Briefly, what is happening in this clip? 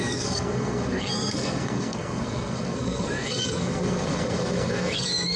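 Baby monkey giving four high-pitched calls, each sliding up in pitch.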